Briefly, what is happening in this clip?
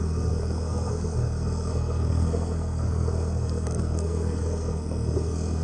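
A boat's motor heard underwater while it tows along: a steady low rumble with water rushing past the camera.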